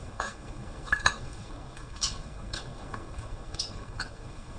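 Light, scattered clicks and scrapes of a steel mixer-grinder jar being handled as a washer is twisted down onto its shaft through a cloth, over a steady low hum.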